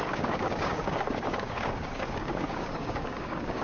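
Horses' hooves clip-clopping on a town street amid a steady bustle of passing traffic, a run of many irregular hoof knocks.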